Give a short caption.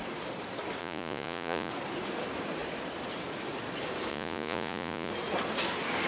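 Street trams running on street track: steel wheels rumbling and clattering over the rails.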